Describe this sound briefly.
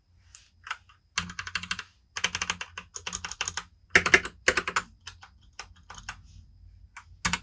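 Typing on a Royal Kludge RK Sink87g tenkeyless mechanical keyboard with RK brown tactile switches: quick runs of key clicks.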